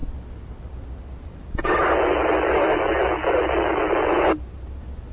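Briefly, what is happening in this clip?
Baofeng UV-5R handheld scanner radio: a short squelch click.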